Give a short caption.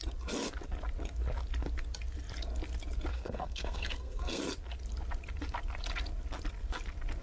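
Close-up eating sounds: noodles in broth being slurped and chewed, with wet mouth sounds and a dozen or so louder slurps spread through, over a steady low hum.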